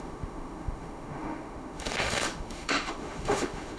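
A tarot deck being shuffled by hand. It is quiet at first, then about two seconds in come three short bursts of cards rustling against each other.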